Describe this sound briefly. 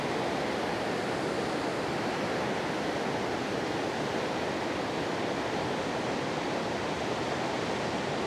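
Barachukki Falls on the Kaveri river in high monsoon flow: a steady, loud rush of falling water.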